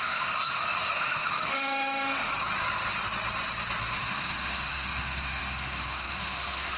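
Yellow school buses driving off on a wet road: engine noise under a steady hiss. The low engine sound grows louder about four and a half seconds in as a bus passes close.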